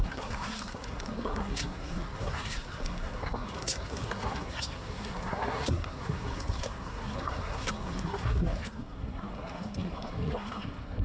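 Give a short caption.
Kayak paddle strokes: the blades dip and splash through river water, with dripping and irregular small knocks and splashes.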